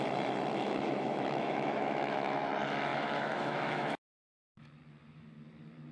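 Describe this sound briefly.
A pack of 110 cc racing motorcycles running at high revs, their engine notes rising and falling in pitch as they pass.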